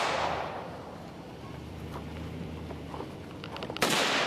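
AK-pattern rifle fired twice, two single shots about four seconds apart, each with a long fading echo.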